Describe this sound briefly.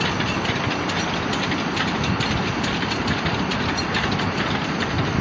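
Long train of loaded sugar cane wagons rolling steadily past, a continuous rumble and rattle with the light clatter of wheels over the rails.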